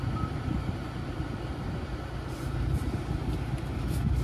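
Low steady rumble inside an electric car's cabin, with a few faint clicks, growing slightly louder near the end.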